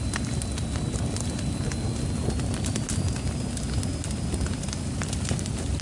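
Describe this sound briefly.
Crackling fire.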